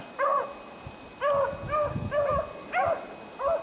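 Beagles giving tongue while running a rabbit in the snow: a string of short, arching yelps and bays, coming in quick clusters of two or three with brief gaps.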